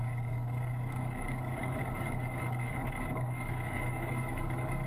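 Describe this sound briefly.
Side-by-side ATV's engine running as it drives at low speed: a steady low drone with a faint high whine over it.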